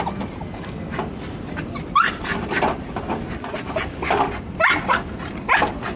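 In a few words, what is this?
dog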